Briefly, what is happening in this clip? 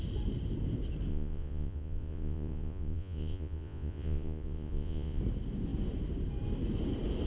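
Heavy, steady wind noise buffeting the microphone from the airflow of a paraglider in flight.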